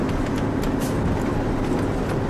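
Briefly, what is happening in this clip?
Truck engine and road noise heard while riding on the truck, steady and loud.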